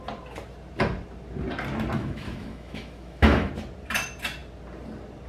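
A few short knocks and clatters of household things being handled, spaced out, with the sharpest knock about two-thirds of the way in.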